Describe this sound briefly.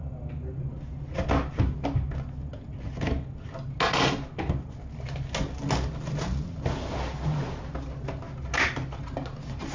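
Hands opening and unwrapping a sealed hockey card box: irregular clicks, taps and rustles of cardboard and plastic packaging.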